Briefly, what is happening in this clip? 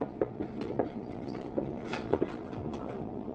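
A few sharp plastic clicks and knocks.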